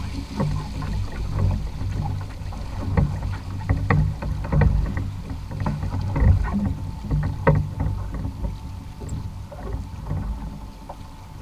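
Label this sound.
boat engine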